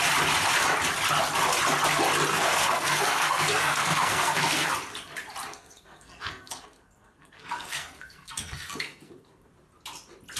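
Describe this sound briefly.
Shallow bathwater splashing and sloshing as a Samoyed puppy paws and wades in the tub: a few short bouts.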